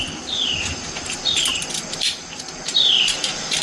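A bird calling four times, each a short whistled chirp that falls in pitch, over a steady high insect drone. A sharp click sounds about two seconds in, with a few fainter clicks around it.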